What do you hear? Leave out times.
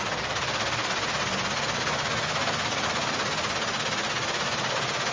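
Gold wash plant with a vibrating sluice running: a loud, steady, dense rattling of shaking steel and gravel, with slurry flowing.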